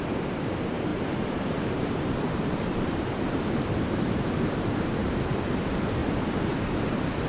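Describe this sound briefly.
Breaking ocean surf from a hurricane swell.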